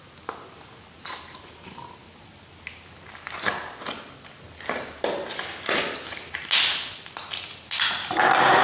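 Fluffy slime being squeezed, pinched and stretched by hand: a run of sticky clicks and pops that get louder and closer together, with a longer, loud squelch near the end.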